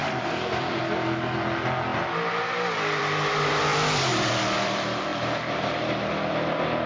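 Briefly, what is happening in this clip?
Twin-turbocharged Chevrolet Silverado engine at full throttle on a chassis dyno, its note climbing with a thin high turbo whistle over it. After a sudden cut, the truck launches and accelerates hard down a drag strip, the engine note rising and dropping back at each gear change.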